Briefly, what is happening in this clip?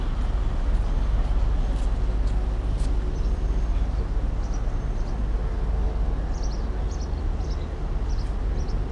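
City street traffic: a steady low rumble.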